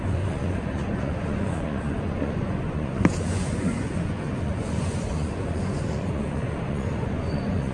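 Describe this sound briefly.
Otis glass scenic elevator car travelling downward: a steady low rumble and hum from the moving car.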